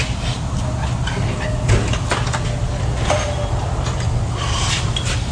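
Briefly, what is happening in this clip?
Auto repair shop background.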